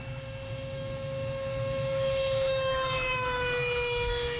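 50 mm electric ducted fan of a small RC F-16 jet whining steadily in flight at about 45% throttle. The whine grows louder as the jet passes and drops slightly in pitch about three seconds in.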